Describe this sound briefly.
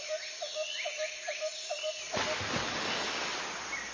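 Birds chirping and calling in quick repeated notes and short falling whistles, as in a nature soundscape.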